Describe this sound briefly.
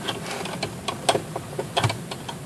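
Screwdriver loosening small screws inside a metal instrument housing: faint, irregular clicks and ticks of metal on metal.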